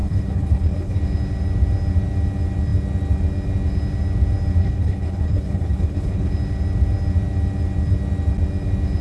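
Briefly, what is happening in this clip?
Quadcopter drone's motors and propellers buzzing steadily.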